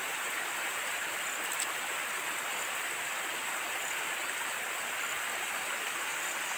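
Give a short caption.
A steady, even rushing noise that does not change.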